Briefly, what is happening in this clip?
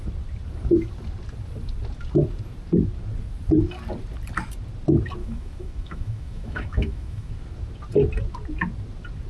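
Water slapping against the hull of a small open boat.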